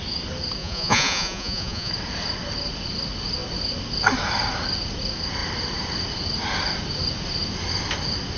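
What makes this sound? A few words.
cricket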